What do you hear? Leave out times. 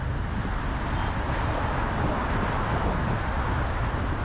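Steady road noise of a car driving: a low tyre and engine rumble with wind noise, and no single event standing out.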